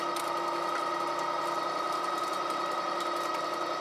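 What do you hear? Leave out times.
REX 6590 all-gear pipe threading machine, driven by its condenser motor, running steadily while its self-opening die head cuts a thread on the pipe. It gives a continuous even whine with a few light scattered clicks.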